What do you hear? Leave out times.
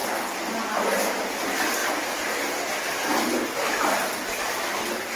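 Water sloshing and splashing around the legs of people wading through a flooded mine passage, surging with each stride.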